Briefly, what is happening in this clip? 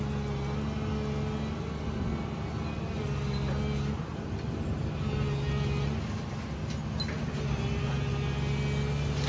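Volvo EC700CL high-reach demolition excavator's 16.1-litre diesel engine and hydraulics running under load, the engine note swelling and easing as the arm works.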